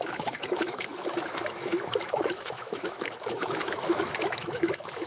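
Kayak paddle strokes on a lake: the double-bladed paddle dipping on alternate sides, with continuous trickling and dripping water and many small splashes close to the kayak.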